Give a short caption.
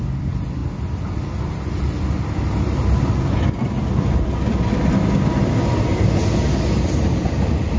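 Diesel-hauled express passenger train approaching and passing close by. The locomotive's engine rumbles.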